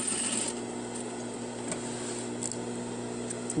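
Sewing machine running briefly to back tack the end of a seam, stopping less than a second in; a few faint clicks follow.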